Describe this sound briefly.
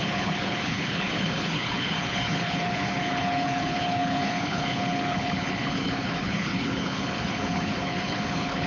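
Ruwac FA2000 industrial central vacuum system running.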